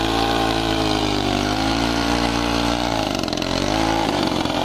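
Engine of a homemade two-wheel-drive motorcycle running under load as it crawls through mud and tall grass, its pitch rising and falling with the revs. About three seconds in it turns rougher and revs higher.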